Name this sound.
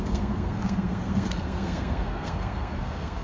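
truck engine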